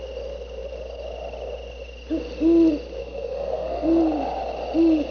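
An owl hooting: four low, short hoots in the second half, the first faint and the next three loud, over a steady background rush.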